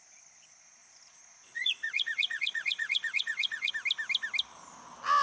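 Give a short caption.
Birds calling.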